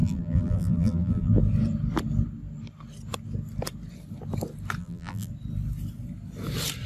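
Macaque chewing and biting fruit, a string of sharp irregular clicks and smacks over a low steady rumble. A hissing rush swells in near the end.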